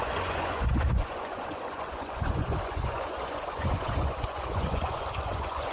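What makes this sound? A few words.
stream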